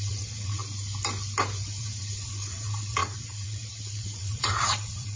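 Cashews and raisins frying in ghee in a small metal kadai, a faint sizzle under a steady low hum, with a spoon scraping and clicking against the pan a few times.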